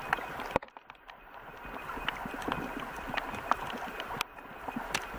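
Underwater ambience heard through a waterproof camera's body: a steady dull rush of water with scattered sharp clicks and crackles. It drops low about a second in and builds back up.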